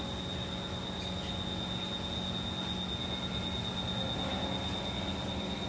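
Interior of a Kawasaki C151 metro car standing at a platform: steady hum from the air-conditioning and on-board electrical equipment, with a constant high-pitched whine over it. The low part of the hum drops away near the end.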